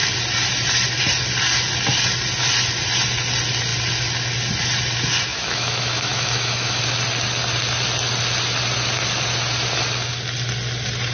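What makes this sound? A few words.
frying food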